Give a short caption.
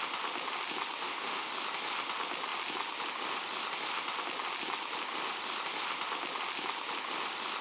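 Fine sand pouring in a steady, unbroken hiss.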